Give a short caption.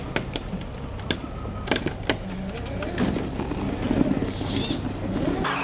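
Scale RC rock crawlers climbing over rock: their electric motors and geared drivetrains whir low and steady while the tyres crunch and click over stones.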